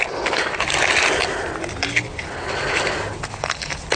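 Combat-ration food packets rustling and crinkling as they are handled, with scattered small clicks and crackles.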